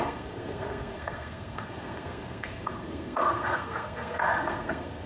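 A few light knocks and clinks of kitchen things being handled, with two louder ones about a second apart in the second half.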